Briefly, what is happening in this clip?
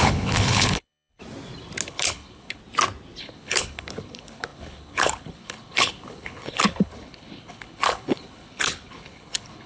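Hands working slime: first a dense crunchy crackle as fluffy foam slime is kneaded.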